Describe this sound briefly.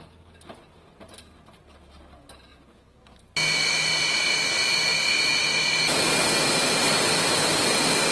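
Fighter jet engines running.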